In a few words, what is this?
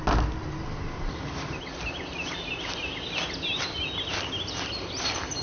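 birds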